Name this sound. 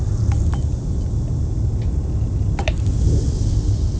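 bottle cap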